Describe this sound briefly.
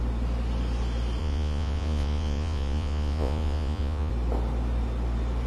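Steady low hum made of several constant low tones.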